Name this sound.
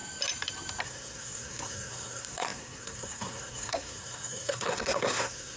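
chisel on bamboo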